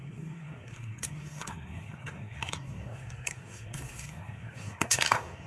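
Scattered plastic clicks from a toy car's wired remote being handled and its buttons pressed, with a louder cluster of clicks about four and a half seconds in. No motor is heard: the toy is dead and its motor does not turn.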